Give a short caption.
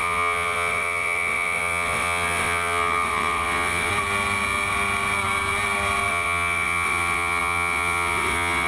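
Stock 2004 Honda CBR600RR inline-four engine running under load on track, heard from onboard. Its pitch drifts slowly up and down.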